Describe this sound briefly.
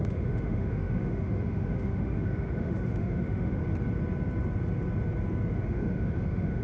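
Airliner cabin noise heard from a window seat: the loud, steady rush of jet engines and airflow.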